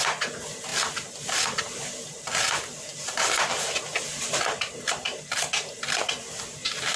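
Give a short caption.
Kitchen knife slicing shallots thinly on a plastic cutting board.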